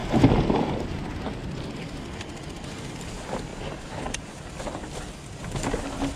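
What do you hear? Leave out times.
Wind buffeting the microphone as an e-mountain bike rolls down a dirt singletrack, with tyre rumble and scattered knocks and rattles from the bike over bumps.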